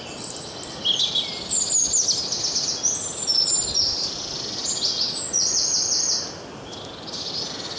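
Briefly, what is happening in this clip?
Songbirds singing and calling: many short, high phrases, trills and chirps.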